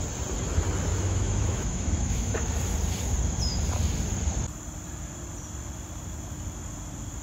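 Insects trilling steadily in a high, continuous tone, under a low rumble that drops away suddenly about halfway through.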